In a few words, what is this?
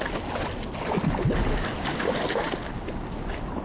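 water splashing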